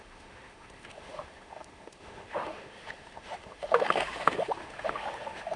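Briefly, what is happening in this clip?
Hooked smallmouth bass splashing at the water's surface as it is played in.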